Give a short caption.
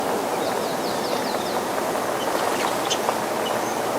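Steady outdoor rushing hiss with faint bird chirps on top.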